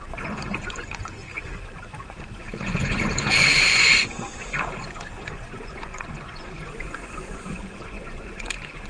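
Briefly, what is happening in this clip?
Scuba diver breathing underwater through an open-circuit regulator.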